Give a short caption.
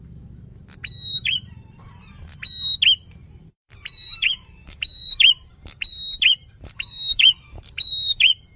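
A caged tailorbird singing loud, sharp, high chirps.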